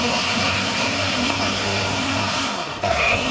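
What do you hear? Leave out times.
Countertop electric blender running steadily, blending mango shake.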